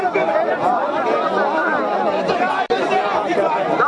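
A large crowd of men talking over one another, many voices at once with no single speaker standing out. The sound drops out for an instant about three seconds in.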